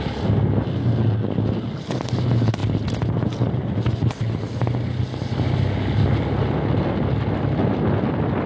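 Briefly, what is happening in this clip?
Motorcycle engine running steadily while riding through shallow muddy floodwater, with water splashing and rushing around the wheels.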